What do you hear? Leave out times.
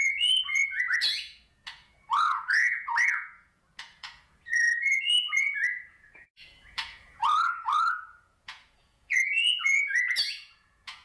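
White-rumped shama singing.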